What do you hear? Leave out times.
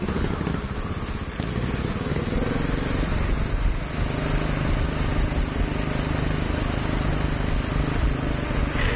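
Trials motorcycle engine running at low revs that rise and fall, heard from on the bike.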